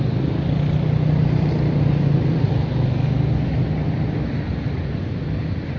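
An engine running with a steady low hum under a rushing noise, swelling a little about half a second in and easing off toward the end.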